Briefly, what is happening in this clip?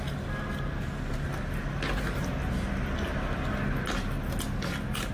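Eating by hand: fingers squishing dhido and chicken curry, mouth sounds of chewing, and scattered sharp clicks of hand and dish against a steel plate and glass dish.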